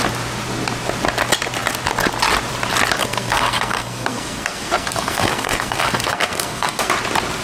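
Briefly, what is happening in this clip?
Clam and scallop shells clattering and clicking against each other as gloved hands rummage through heaps of raw shellfish in metal trays: a dense, irregular run of small sharp knocks.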